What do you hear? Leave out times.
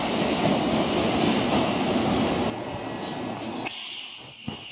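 Kintetsu electric trains running through an underground station: a loud, steady rumble with wheels clacking over the rail joints.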